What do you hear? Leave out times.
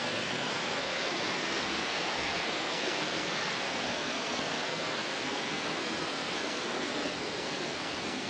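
Steady, even rush of a shallow, rocky river with water spilling over a low concrete weir.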